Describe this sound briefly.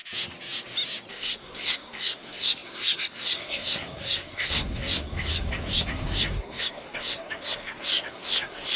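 Recorded snipe calls.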